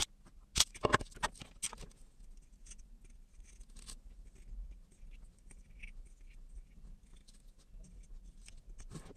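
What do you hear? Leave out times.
Workbench handling noises.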